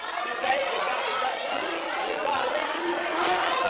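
Many students talking at once, a dense mass of loud overlapping voices that breaks out suddenly and stays loud.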